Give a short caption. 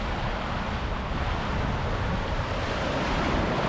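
Water rushing down a fibreglass waterslide flume as a tube rider slides through it: a steady, loud rush, with wind buffeting the microphone.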